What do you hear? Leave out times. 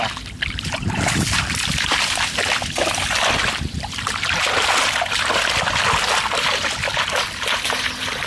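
Shallow, muddy paddy water splashing and sloshing in irregular bursts as hands sweep and grope through it.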